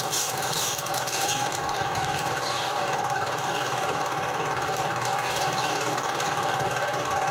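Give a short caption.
A cine film projector running: a steady mechanical whirr of unchanging pitch, with scattered crackles and clicks.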